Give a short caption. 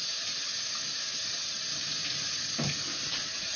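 Bathtub faucet running steadily into the tub, a constant hiss of water. A golden retriever's paws splash and dig in the water.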